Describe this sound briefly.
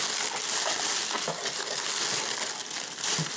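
A cardboard shipping box being opened by hand: tape tearing, flaps pulled apart and plastic packing crinkling as a bagged item is taken out. The rustles and tears come in irregular bursts.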